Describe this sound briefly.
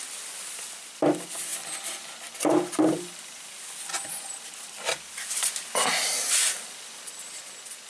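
Heavy stones knocking on a wooden tabletop as they are picked up and set down.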